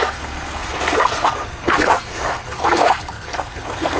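Shallow water lapping and splashing at a shoreline, a series of irregular swishes about once a second.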